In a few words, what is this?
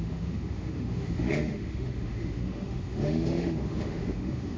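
vehicle engine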